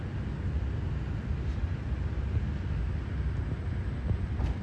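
Wind buffeting the microphone outdoors, a steady low rumble that flutters unevenly throughout.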